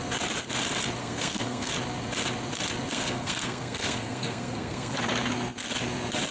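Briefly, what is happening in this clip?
Stick arc welding on a drill press's motor mount: the electrode crackles and sizzles in runs with brief breaks, over a low steady hum.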